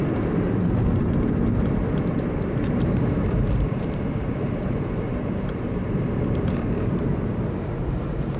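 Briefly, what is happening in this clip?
Steady road and running noise of a car driving, heard from inside the cabin.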